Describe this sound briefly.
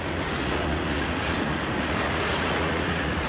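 Covered hopper cars of a CSX grain train rolling steadily past, steel wheels running on the rails.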